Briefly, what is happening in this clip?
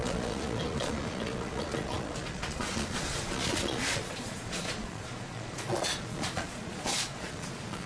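Bristle brush dabbing and dragging thick oil paint across a canvas: irregular scratchy strokes and a few sharper taps and clicks.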